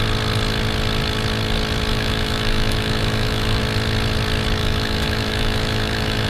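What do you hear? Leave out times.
A steady low mechanical hum made of several constant tones, holding the same pitch and level throughout.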